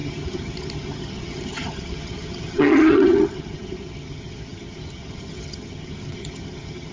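Union Pacific 4014 "Big Boy" steam locomotive sounding one short, loud blast of its chime whistle about two and a half seconds in.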